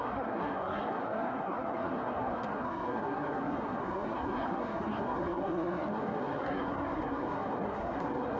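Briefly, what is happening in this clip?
Indistinct voices over a steady background noise.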